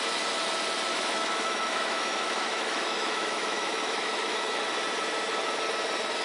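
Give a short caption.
Helicopter engine and rotor noise heard inside the cabin.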